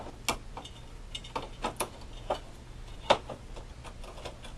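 Scattered light clicks and taps from handling an Epson WF-3640 printer's flat ribbon-cable bundle and metal bottom rail, the sharpest about three seconds in, over a low steady hum.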